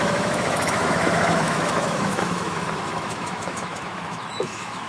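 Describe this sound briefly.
Road traffic: a truck passing on the highway.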